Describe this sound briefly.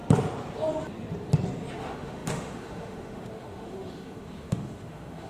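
Footballs being kicked on a grass pitch during a training drill.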